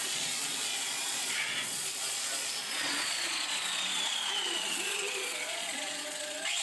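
Electric angle grinder grinding and sanding a steel truck bed. About two and a half seconds in, the grinder's whine falls steadily in pitch as it winds down, and it starts up again sharply near the end.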